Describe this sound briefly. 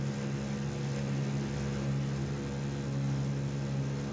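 Boat engine running steadily at a constant speed, with an even, unchanging hum.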